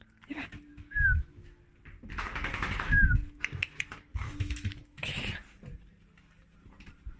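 A dog greeting at the door, its claws clicking and tapping on the tiled floor as it moves about, with two short, high, falling whimpers.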